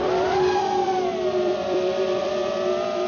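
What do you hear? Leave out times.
Brushless motors and propellers of a Lumenier QAV-S FPV quadcopter, with 2306.5-size 2000 kV motors, whining in flight.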